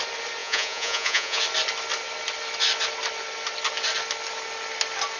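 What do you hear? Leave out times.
Hand tools clicking, knocking and scraping on metal in irregular short strokes while an engine is being fitted, over a steady electrical hum.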